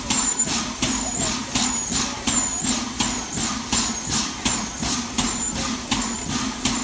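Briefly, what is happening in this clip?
Royal Scot class steam locomotive No. 46100 standing at rest in steam, hissing steadily over a low hum.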